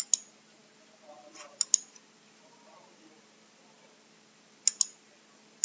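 Computer mouse button double-clicked four times, each a quick pair of sharp clicks, spread over a few seconds.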